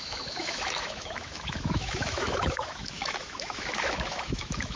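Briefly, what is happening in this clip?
Canoe paddle strokes on calm water.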